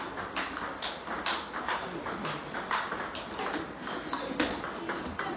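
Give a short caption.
Table tennis ball being hit back and forth in a rally: a quick, irregular run of sharp clicks from the ball striking bats and table.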